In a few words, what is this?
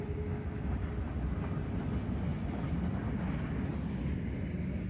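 freight train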